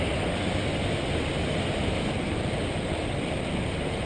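Steady rushing of a creek's flowing water, an even noise that does not change.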